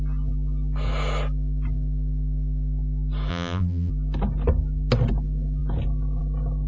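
Barn owlet giving three hissing snore calls, each about half a second long, over a steady electrical hum from the nest-box microphone. A few sharp clicks and scrapes fall in the middle, as the owlet grips and climbs the wooden wall.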